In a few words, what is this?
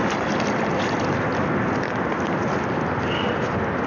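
landing net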